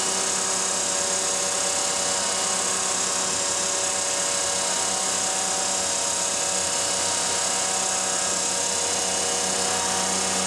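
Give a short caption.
A 1952 Heald 271 Size-Matic internal grinder running, with its grinding wheel, workhead chuck and hydraulic pump all on. It makes a loud, steady machine hum with several constant tones and a bright high hiss over it.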